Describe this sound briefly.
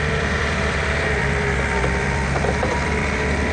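1997 Komatsu SK07J skid steer loader's diesel engine running steadily while the machine drives and turns, with a whine that shifts up and down in pitch as it moves.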